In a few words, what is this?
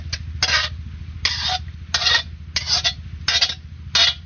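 wok scraping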